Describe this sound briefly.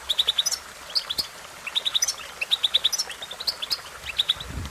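European goldfinch singing: a fast twitter of short high notes, phrase after phrase with only brief pauses.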